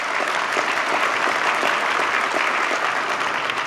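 Audience applauding, a steady spell of many hands clapping.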